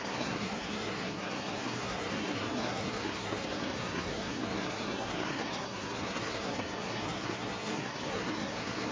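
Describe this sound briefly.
Urami Falls: a waterfall's water falling and splashing onto rock, a steady, even rush.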